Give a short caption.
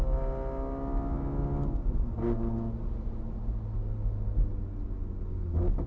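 Honda CR-Z's 1.5-litre four-cylinder engine heard from inside the cabin through a custom straight-through trumpet exhaust while driving.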